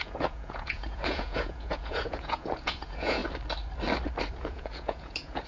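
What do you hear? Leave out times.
Close-miked chewing and biting of rice and stir-fried food: a dense, irregular run of small wet clicks and smacks.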